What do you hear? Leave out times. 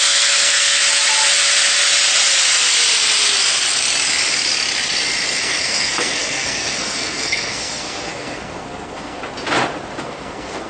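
Corded angle grinder running against the cut end of a steel PTO shaft tube, deburring its sharp edges, with a steady motor whine under a grinding hiss.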